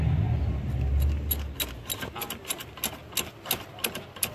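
Light metallic clicks and clinks, about three or four a second from about two seconds in, as the A/C expansion valve and its line fittings are handled and fitted back in place. A low rumble fills the first two seconds.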